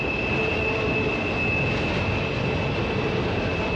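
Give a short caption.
Autorack freight cars rolling past close by: a steady rumble and clatter of steel wheels on rail.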